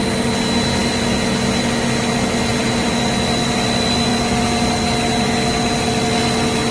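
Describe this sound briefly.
PP/PS plastic sheet extrusion line running: a steady machinery hum from the extruder drive and roll stand, with a constant high whine over it.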